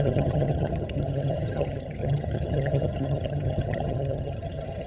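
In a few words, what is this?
underwater noise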